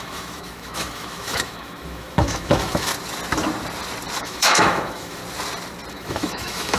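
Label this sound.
impact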